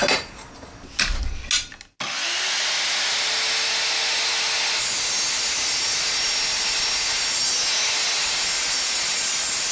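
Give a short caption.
A few sharp metal knocks as a piece of steel is set on the saw.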